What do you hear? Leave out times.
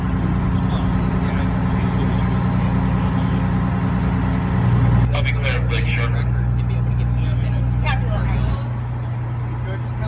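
Steady low drone of a large vehicle's engine idling.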